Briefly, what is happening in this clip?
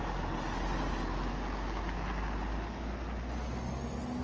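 Cummins N14 diesel engine of a loaded truck running under way, its note rising and falling through the gears.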